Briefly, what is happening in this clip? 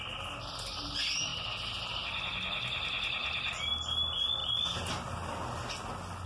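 Canaries chirping.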